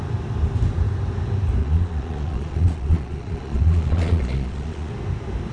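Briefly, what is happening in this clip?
Tempe streetcar running on its rails, heard from inside the car.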